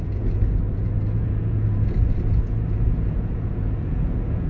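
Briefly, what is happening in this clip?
Steady low rumble of a car's engine and tyres heard from inside the moving car's cabin.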